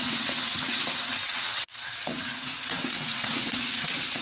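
Chopped shallots, garlic and curry leaves sizzling in hot coconut oil in a kadai, stirred with a wooden spatula that scrapes and knocks against the pan a few times. The sizzle cuts out for an instant a little before halfway, then goes on.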